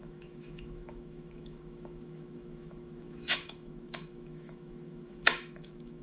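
A baby chewing a mouthful of durian, with three sharp wet mouth smacks in the second half, the last the loudest, over a steady low room hum.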